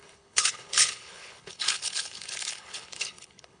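Clear plastic film crinkling as a hand handles a sheet-metal power-supply bracket wrapped in it. Two sudden loud handling noises come about half a second and a second in, then a stretch of rustling.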